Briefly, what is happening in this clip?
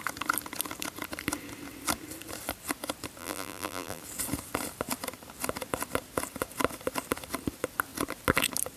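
Close-miked ASMR handling of a sponge and water orbs.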